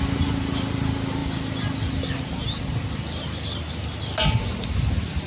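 Rural outdoor ambience: a steady low rumble with faint bird chirps. A sharp click sounds about halfway through, and near the end a bird or insect gives a quick run of high chirps, about three a second.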